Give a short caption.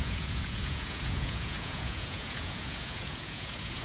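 Heavy hurricane rain pouring steadily.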